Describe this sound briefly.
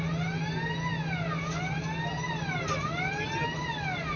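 A siren wailing.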